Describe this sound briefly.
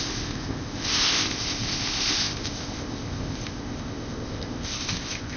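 A beaver moving and feeding among snow-covered twigs and branches.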